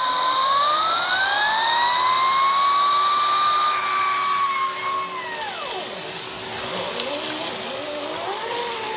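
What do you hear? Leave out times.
Henry cordless vacuum cleaner running with a Henry Pro kit brush tool on carpet.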